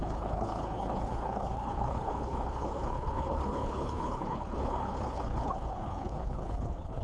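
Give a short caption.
Go-kart engine running under the driver at speed.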